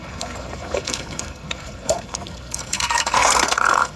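Water trickling and splashing as a toy car is handled in water, with scattered light clicks and knocks of plastic, and a louder, busier stretch of splashing near the end.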